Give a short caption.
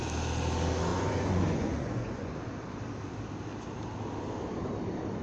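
A vehicle passing by.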